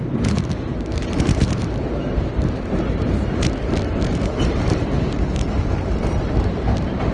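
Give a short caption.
Vintage R1/R9-type subway cars running through a tunnel: a steady low rumble of wheels on rail and running gear.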